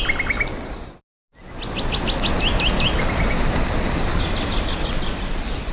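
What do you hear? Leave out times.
Insects chirping in a steady, rapid high-pitched pulse.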